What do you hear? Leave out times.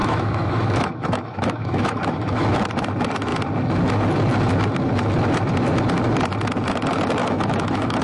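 Wind buffeting the microphone of a bicycle-mounted camera, together with bicycle tyres rumbling over a leaf-covered dirt trail on a downhill run. The rumble is loud and steady, with frequent short knocks from bumps in the trail.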